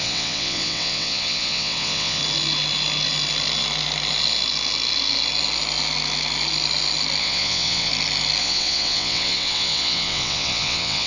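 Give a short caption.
Dual-action orbital sander running steadily on wet car paint, machine wet sanding: a steady motor whine over the rasp of the pad.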